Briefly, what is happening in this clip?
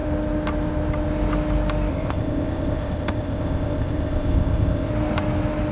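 Stadler FLIRT electric multiple unit running, a steady electric hum over a low rumble, with scattered sharp clicks.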